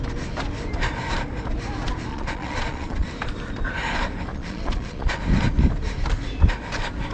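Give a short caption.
A jogger's running sounds picked up by a body-worn action camera: quick, regular footfalls and breathing, with rubbing against the microphone.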